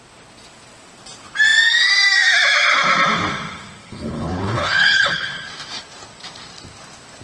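A horse whinnies loudly for about three and a half seconds, a long call that starts high, drops low, then rises again before trailing off. Soft hoofbeats on the arena sand follow.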